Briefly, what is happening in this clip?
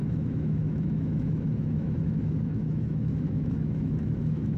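Cabin noise of a Boeing 737-800 taxiing.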